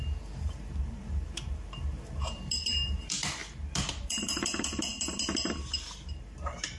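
Metal spoon clinking against a small ceramic bowl as mayonnaise is scooped and worked in it: a few separate ringing clinks, then a quick run of about ten clinks just past the middle.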